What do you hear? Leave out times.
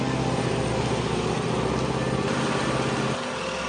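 Steady low drone of a motor vehicle's engine running, over a haze of outdoor noise.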